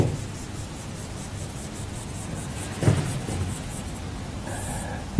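Felt-tip marker drawing on a whiteboard, faint: a quick run of short scratchy strokes as a row of small hatch marks is sketched along a line, with a few soft knocks.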